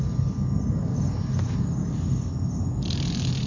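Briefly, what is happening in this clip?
Domestic cat purring steadily close to the microphone, with crickets chirping faintly in the background.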